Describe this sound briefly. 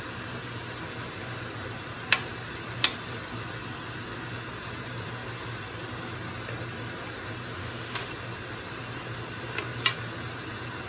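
Pork steak simmering in its sauce in a nonstick frying pan: a steady bubbling hiss over a steady low hum.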